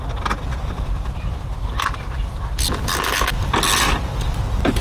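Car parts being handled by hand: a few sharp clicks, and a burst of clattering and scraping about three seconds in.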